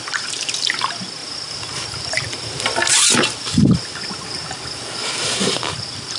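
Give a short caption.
Wooden canoe paddle strokes in calm water: the blade dipping and pulling.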